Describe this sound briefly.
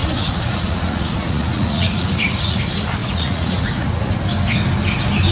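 Eurasian tree sparrows gathering to roost, chirping many short overlapping chirps, over a steady low rumble.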